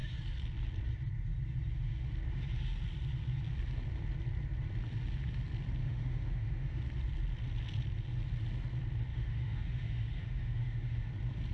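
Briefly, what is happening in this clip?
Wind buffeting the microphone of a camera mounted on a parasail harness: a steady, loud low rumble with a hiss above it.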